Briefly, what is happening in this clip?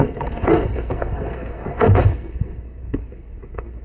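Handling noises as the Beam RugMaster Plus powerhead, which is not running, is turned over.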